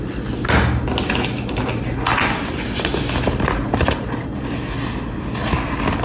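A hard plastic phone case set down on a tabletop with a sharp knock, then a few lighter taps and clicks. Near the end, a softer rustle as a glossy sticker sheet is lifted and handled.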